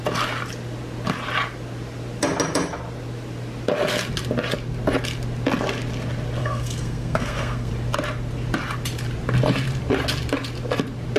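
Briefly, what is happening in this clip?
Pots, pans and utensils clattering and clinking in irregular knocks while a meal is handled at the stove, over a steady low hum.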